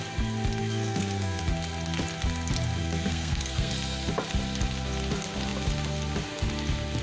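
Chopped garlic sizzling in hot olive oil in a frying pan, a steady hiss dotted with small sharp crackles.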